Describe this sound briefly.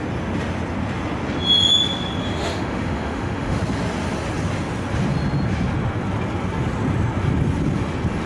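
Intermodal freight train of container and swap-body wagons rolling past with a steady rumble of wheels on rail.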